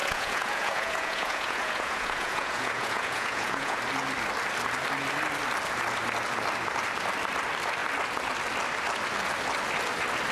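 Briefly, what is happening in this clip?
A large audience applauding steadily and at length, with voices faintly under the clapping.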